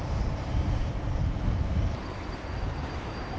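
DB class 601 TEE diesel-hydraulic multiple unit running past, its diesel power car giving a steady, loud rumbling noise.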